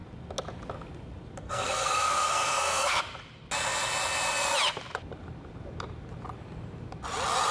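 WORX cordless electric screwdriver whirring in three short runs of a second or two each, driving screws into a plastic bracket. A few faint clicks of handling come between the runs.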